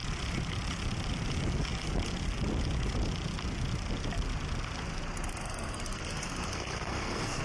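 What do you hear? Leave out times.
Wind buffeting and road rumble on a small action camera mounted low on a moving bicycle, with city motor traffic passing.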